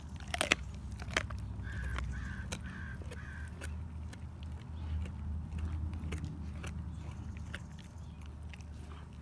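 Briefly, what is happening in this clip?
German Shepherd crunching a raw chicken bone.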